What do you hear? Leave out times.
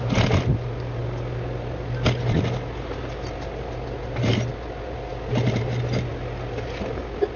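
Industrial lockstitch sewing machine sewing in several short runs, its motor humming steadily while it stitches and stopping between runs. In the pauses come rustles and knocks of the bag's canvas being repositioned.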